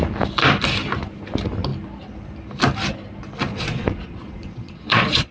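Kitchen knife slicing okra lengthwise on a plastic cutting board: irregular taps and short scrapes of the blade against the board, the loudest about half a second in and again near the end, then the sound cuts off suddenly.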